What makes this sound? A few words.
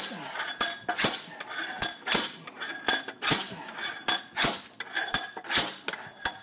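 log splitter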